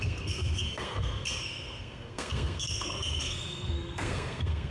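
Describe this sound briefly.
Badminton rally on a wooden court: sharp racket strikes on the shuttlecock at irregular intervals, mixed with the players' heavy footfalls and landings on the floor.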